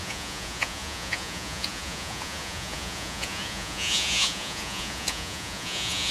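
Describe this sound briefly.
Steady rush of a small stream flowing close by.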